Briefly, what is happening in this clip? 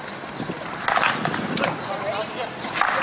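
Field hockey sticks striking balls on an artificial turf pitch.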